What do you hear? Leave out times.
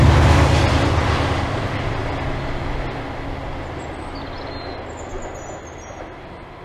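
TransPennine Express Class 68 diesel-electric locomotive and its Mark 5A coaches passing.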